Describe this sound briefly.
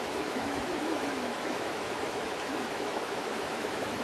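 A forest stream running steadily over rocks, an even wash of water noise.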